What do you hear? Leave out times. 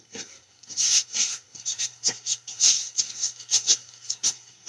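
A craft stick working thick glittery paint onto a small canvas and in a paint cup: irregular taps, clicks and scratchy scraping strokes.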